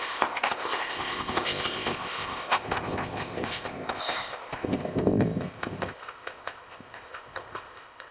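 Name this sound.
train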